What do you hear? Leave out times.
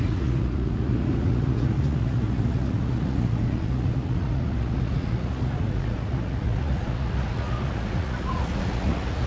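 Outdoor ambience: a steady low rumble, with indistinct voices of people walking nearby.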